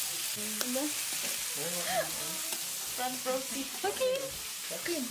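Marinated pork slices sizzling on a hot Korean-barbecue grill plate while metal tongs stir and turn them.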